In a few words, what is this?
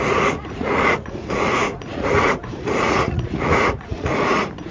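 bellows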